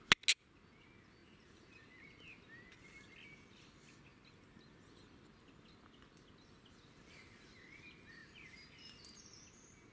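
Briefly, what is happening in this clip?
Small woodland birds chirping and singing faintly all through.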